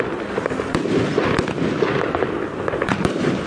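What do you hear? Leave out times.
Evolution 'Double Gold' 25-shot, 30 mm firework battery (cake) firing.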